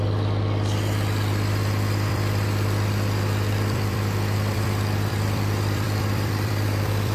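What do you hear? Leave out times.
Massey Ferguson tractor engine running steadily with a constant low hum.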